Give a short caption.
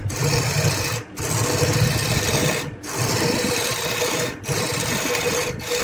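A lathe chisel cutting into laminated wood as it spins on a wood lathe.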